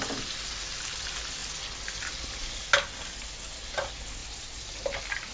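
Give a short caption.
Shrimp, chicken and shiitake in sauce sizzling steadily in a frying pan over high heat, with two duck eggs cracked in and frying.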